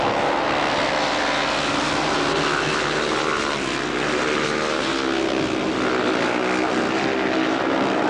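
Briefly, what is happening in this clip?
Speedway bikes' 500 cc single-cylinder methanol engines racing round the track at full throttle. The engine pitch rises and falls continuously as the riders work the throttle.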